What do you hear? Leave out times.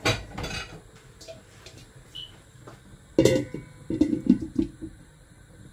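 Kitchen utensils clinking and knocking against metal pots and pans.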